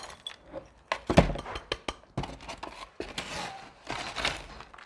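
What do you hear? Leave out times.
A plastic hand scoop digging into and pouring gritty, sandy potting mix, with repeated scrapes, rattles and clicks of grit against a plastic bin and a terracotta pot.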